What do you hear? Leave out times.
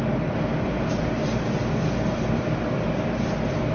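A steady low background hum, with a few faint, soft crinkles of plastic food-prep gloves as the hands fold small pieces of dough.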